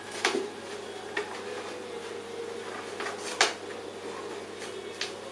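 A cat pawing and scrabbling at a knitted blanket on a hard floor: a handful of short scuffs and sharp taps, the loudest about three and a half seconds in, over a steady faint hum.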